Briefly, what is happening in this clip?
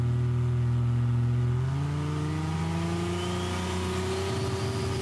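A GMC truck and a Chevrolet Camaro staged side by side, engines held at steady high revs on the line.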